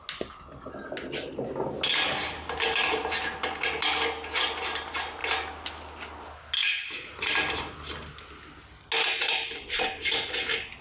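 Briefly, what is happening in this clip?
Steel sleeve nuts clinking and rattling as they are handled and threaded by hand onto the studs of an aluminium truck wheel. The clinks come in several clusters.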